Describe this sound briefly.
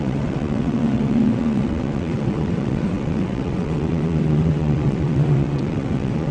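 Light rail train heard from inside the car while it runs: a steady rumble and hiss.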